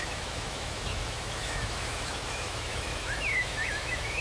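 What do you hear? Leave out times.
Birds chirping and singing in many short phrases over a faint, steady low hum of a distant diesel tractor engine working across the field.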